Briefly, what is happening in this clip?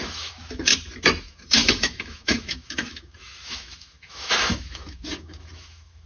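Irregular metallic clicks and knocks, some in quick runs, as a metal rock guard and its bolts are fitted by hand around a pipe fuel tank.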